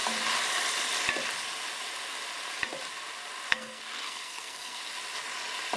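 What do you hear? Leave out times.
Sliced beef sausage frying in olive oil in an enamelled cast-iron Dutch oven: a steady sizzle as it browns. A wooden spoon stirs through the slices, with a few short clacks of the spoon against the pot.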